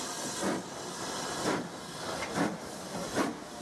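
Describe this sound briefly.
BR Standard Class 5 4-6-0 steam locomotive pulling away from a stand, with steam hissing from its open cylinder drain cocks.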